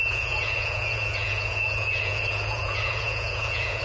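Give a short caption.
Forest ambience: insects trilling steadily at a high pitch while small birds give short chirps and whistles throughout, over a low rumble.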